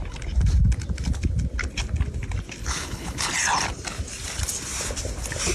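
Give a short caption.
Baby lamb sucking hard at a milk bottle's teat: quick wet clicking and smacking, gulping so eagerly it hardly pauses for breath.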